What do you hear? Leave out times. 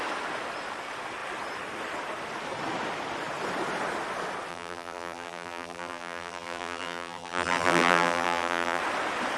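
Ocean surf: waves washing in and drawing back.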